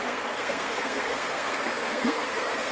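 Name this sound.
stream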